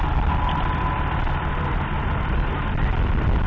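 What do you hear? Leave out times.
1997 Massey Ferguson 6170's 6.0-litre six-cylinder diesel engine running loudly as the tractor drives past close by, a steady low rumble.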